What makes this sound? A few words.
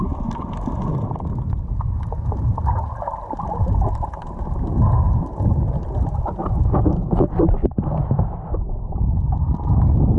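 underwater water noise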